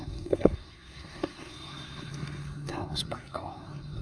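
Hushed whispering between two people, with two or three short sharp knocks of handling noise about half a second in.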